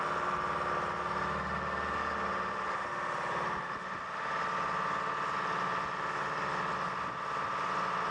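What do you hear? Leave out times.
Detroit Diesel engine of an Al-Jon 400 logger/baler running steadily under the grapple boom's work, with a steady high whine over the engine note.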